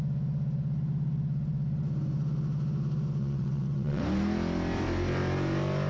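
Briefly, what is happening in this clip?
Plymouth Satellite's big-block V8 idling with a steady, pulsing beat.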